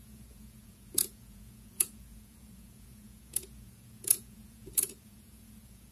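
Soroban (Japanese abacus) beads flicked by a fingertip, clacking against the beam and against one another: five short, sharp clicks spaced unevenly over a few seconds as a subtraction is worked out on the rods.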